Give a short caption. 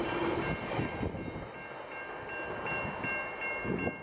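Container wagons of a freight train rolling past over a level crossing.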